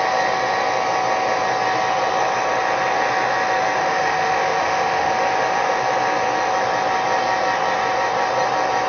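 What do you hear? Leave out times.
Handheld hair dryer running steadily, blowing on wet paint to dry it.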